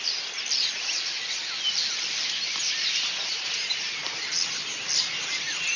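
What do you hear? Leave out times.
A huge flock of common starlings calling all at once: a dense mass of chattering, clicks and short whistles that grows steadily louder.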